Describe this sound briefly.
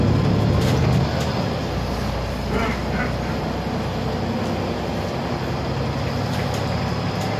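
Interior of a Volvo 7000 city bus under way.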